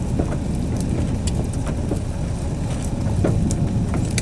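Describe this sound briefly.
Steady low wind rumble on the microphone, with scattered sharp ticks of raindrops landing nearby.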